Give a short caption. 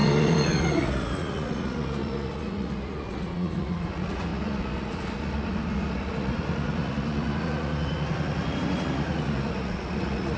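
Turbocharged diesel engine of a VDL SB200 Wright Pulsar 2 single-deck bus, heard from inside the saloon.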